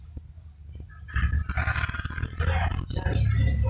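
Handling noise on a phone microphone: a low rumbling and rustling that comes in about one and a half seconds in and grows louder toward the end, over the background hubbub of a busy store.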